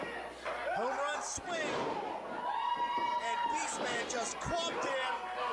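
Two heavy thuds of wrestlers' bodies hitting the ring canvas, about one and a half seconds in and about four and a half seconds in, amid a crowd shouting, including one long held shout.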